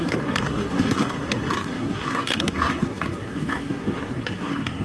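Hoofbeats of a pony cantering on a sand arena, short knocks two or three a second, with a louder thud about a second in as it lands from a jump.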